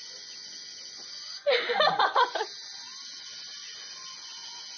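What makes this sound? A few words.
tattoo machine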